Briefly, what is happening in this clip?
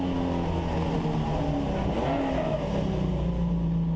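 Holden VT Commodore saloon race car's V6 engine heard from inside the cabin under racing load, its pitch climbing and holding on the straights.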